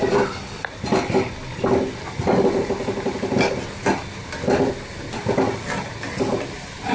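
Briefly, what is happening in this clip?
A metal slotted skimmer repeatedly scraping and clinking against the side of a wok while turning and lifting fritters, with hot oil sizzling underneath.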